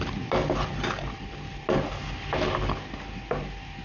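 A wooden spoon stirring small onions and tomato paste frying in oil in a clay pot: a soft sizzle, with about four sharp scrapes and knocks of the spoon against the clay.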